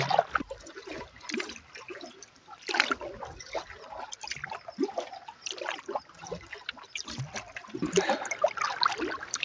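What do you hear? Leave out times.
Canoe paddle strokes in calm lake water: the blade dipping and pulling, with splashing and water trickling off it. There are a few uneven strokes with quieter gaps between them.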